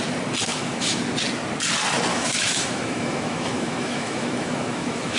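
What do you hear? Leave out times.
Chunky potting mix scooped into a plastic pot and pressed in by fingers.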